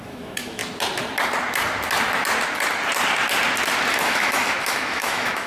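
Sparse audience applause: scattered individual hand claps that start about half a second in, swell, then thin out toward the end.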